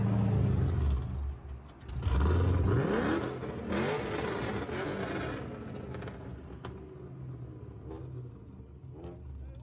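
Pontiac G8's engine rumbling, then revved hard about two and a half seconds in with a rising pitch, and easing back to a steady lower idle.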